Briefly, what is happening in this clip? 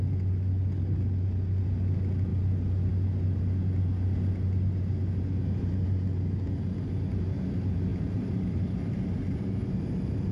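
Cessna 208 Caravan's Pratt & Whitney PT6A turboprop and propeller running at high power through the takeoff and climb-out, heard from inside the cabin: a steady, loud low drone with a thin high whine above it.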